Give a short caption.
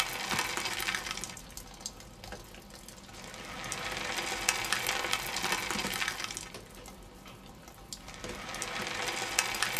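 Potato slices sizzling in hot frying oil.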